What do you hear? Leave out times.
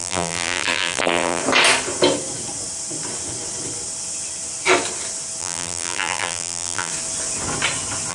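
Scattered clicks and knocks as the pillar drill's chuck and table are handled and an 8 mm bit is fitted.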